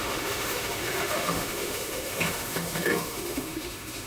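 Wet masala paste sizzling and spattering as it hits hot oil in a metal kadhai, the sizzle dying down toward the end. A sharp metallic clank about three seconds in as a steel plate is set over the kadhai as a lid.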